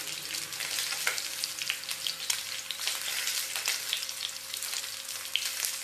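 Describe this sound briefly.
Food frying in hot oil in a pan, sizzling loudly.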